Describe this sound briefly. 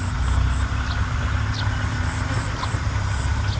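Rice-field outdoor ambience: a steady low rumble under short high chirps that come in quick groups of three, along with a few single brief chirps.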